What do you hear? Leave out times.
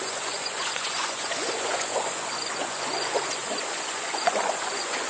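Shallow water lapping and trickling.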